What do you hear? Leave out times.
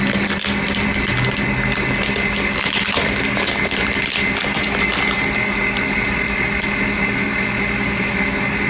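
Small electric motor of a portable mini washing machine running steadily through a wash cycle.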